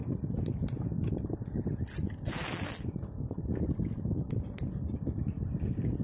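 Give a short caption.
Fishing gear on a small boat at sea: a steady low rush of water and wind, with a few sharp metallic clinks.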